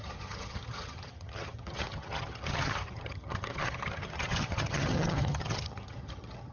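Crinkling and rustling, building to a loud crunch about five seconds in, then dying away.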